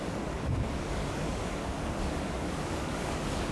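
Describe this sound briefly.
Waves breaking and washing on a pebble storm beach, with wind buffeting the microphone.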